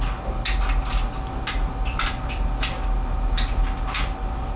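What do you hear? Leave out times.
Torque wrench and socket working the cylinder head bolts of a Jeep 3.7L V6.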